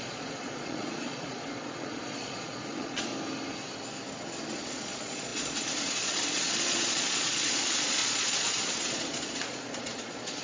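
Steel shot poured onto a test board and running down into a metal tray for a shape test: a hiss of many small pellets that swells about halfway through and fades, followed by a few scattered ticks.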